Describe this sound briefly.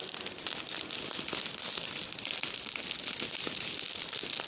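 A burning pile of dry grass and straw crackling, with many irregular sharp pops over a steady hiss.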